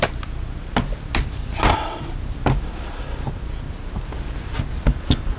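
Scattered light knocks and clicks as an HP Envy Sleekbook laptop is handled: turned right side up, set down on a wooden desk and its lid opened. The loudest knock comes about one and a half seconds in, and two more come close together near the end.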